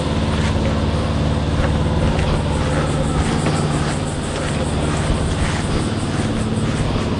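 A steady low mechanical hum from a running motor, with a few faint soft ticks over it.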